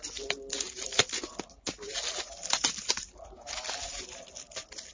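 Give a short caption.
Bubble wrap crinkling and crackling as it is pulled off a small packet by hand, with sharp clicks among the rustling.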